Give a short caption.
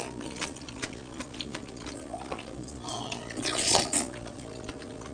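Close-miked eating sounds.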